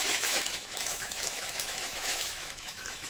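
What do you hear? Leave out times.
Plastic Wai Wai instant-noodle packet crinkling as crushed dry noodles are shaken out of it into a glass bowl.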